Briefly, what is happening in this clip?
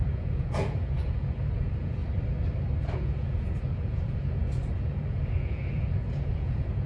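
Steady low background hum, with about half a dozen faint, sharp clicks and taps from small hand movements handling crepe hair and latex.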